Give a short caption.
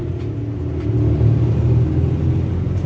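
A motor vehicle engine running steadily nearby.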